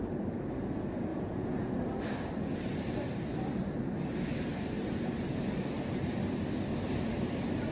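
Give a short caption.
A passenger train running steadily along a station platform: a continuous rumble of coaches and a locomotive passing, with a few sharp clanks.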